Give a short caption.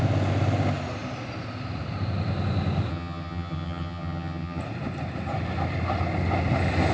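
Diesel-electric locomotive with a Cummins engine, a 1200-horsepower GE unit, approaching and coming alongside.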